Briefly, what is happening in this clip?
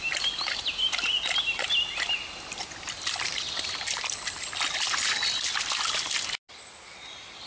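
A dog wading and drinking in a muddy puddle.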